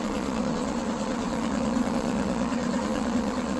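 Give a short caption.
Old dump truck's engine running steadily with a deep hum, heard from inside the cab.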